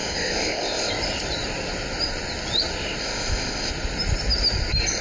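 Outdoor ambience of scattered faint bird chirps over a steady hiss, with low wind gusts buffeting the microphone that build through the second half.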